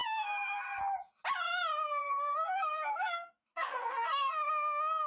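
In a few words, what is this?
dog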